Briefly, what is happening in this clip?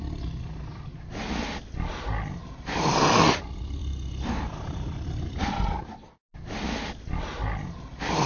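Lion roaring in a series of separate roars and grunts, one after another with short gaps.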